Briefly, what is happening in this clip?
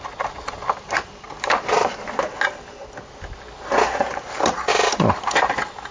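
Irregular clicks, knocks and scrapes of a radio's plastic case and metal-framed chassis being handled as the circuit board is worked out of the case.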